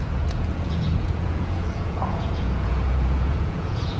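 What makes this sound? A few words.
chicken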